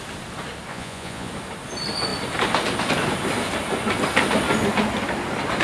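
Narrow-gauge steam train passing close by, the engine going past and then its carriages, wheels clicking over the rail joints. The clicking grows louder and busier from about two and a half seconds in.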